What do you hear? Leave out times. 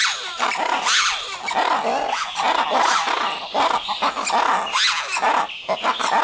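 A group of black-and-white ruffed lemurs calling together in a loud chorus of many overlapping calls that rise and fall in pitch. This is their morning wake-up call.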